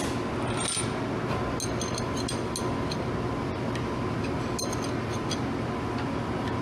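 The ram of a Bridgeport-style milling machine being slid back from the tilting head: scattered light metallic clicks and two brief scrapes, the second about half a second in. A steady hum runs underneath.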